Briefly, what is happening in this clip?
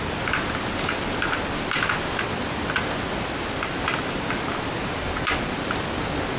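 Gearbox of a 1981 Yamaha SR250, open and turned by hand: scattered metallic clicks as the gears are shifted and the shaft is spun.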